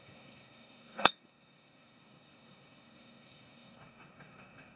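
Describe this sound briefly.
Two golf shots, each a single sharp impact of club face on ball.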